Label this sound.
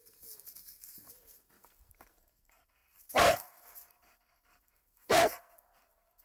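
dog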